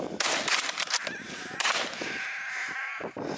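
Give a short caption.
A volley of gunshots at game: about six sharp cracks fired in quick, uneven succession at running wild boar.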